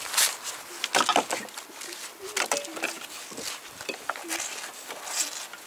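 Rusty iron scrap being pulled off a neodymium search magnet by gloved hands: a run of sharp metallic clicks and knocks, the loudest cluster about a second in.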